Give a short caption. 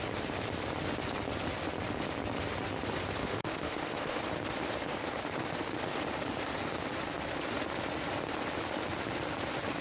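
Heavy rain pouring steadily onto a tent flysheet and forest foliage.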